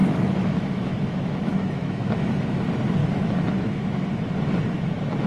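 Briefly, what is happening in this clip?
Steady in-flight cabin noise inside a Boeing 767-300ER: a low rushing drone from the jet engines and the airflow.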